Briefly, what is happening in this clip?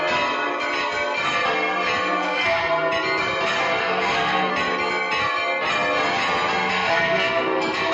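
Two large church bells swung full circle by hand on counterweighted yokes, rung alternately so that their strokes overlap in a continuous loud peal. Heard close, from inside the belfry.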